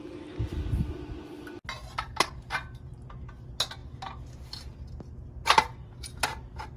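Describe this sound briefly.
Steel pieces and bolts of a homemade drill and angle grinder stand being handled, with irregular sharp metallic clinks and knocks.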